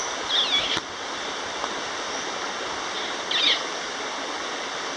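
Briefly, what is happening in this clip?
A river rushing steadily in the background.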